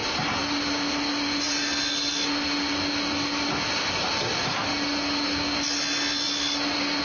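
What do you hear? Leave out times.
CNC circular saw blade sharpening machine running its automatic cycle, grinding the blade tooth by tooth.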